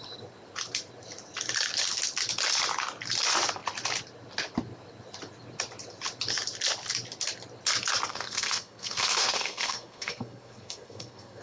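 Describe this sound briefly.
Trading card pack wrappers being torn open and crinkled by hand, with cards slid and shuffled out of them, in irregular bursts with short pauses between.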